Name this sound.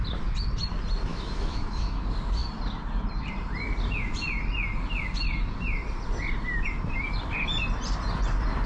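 bird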